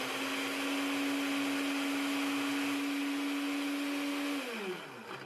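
Blokker BL-13103 blender's motor running at a steady pitch, its blades chopping green leaves in the glass jar. About four and a half seconds in it is switched off and winds down, the pitch falling, to a stop near the end.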